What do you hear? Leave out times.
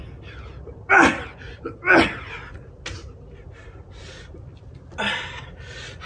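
A man breathing hard under exertion through push-ups and dumbbell clean and presses.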